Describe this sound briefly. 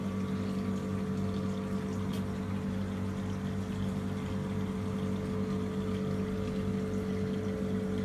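Reef aquarium's water pumps running with a steady low hum, under an even rush of circulating water.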